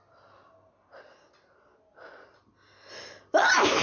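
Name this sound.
sneeze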